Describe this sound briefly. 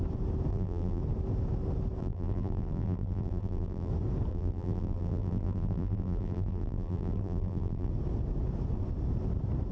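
Bass boat's outboard motor running steadily at cruising speed, with heavy wind rumble on the microphone.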